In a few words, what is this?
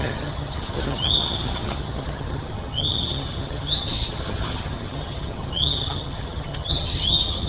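bird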